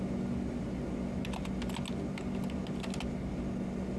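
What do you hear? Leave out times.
A short burst of typing on a slim computer keyboard.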